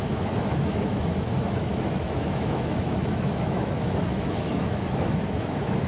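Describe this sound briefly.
Steady low rumble of an underground metro station.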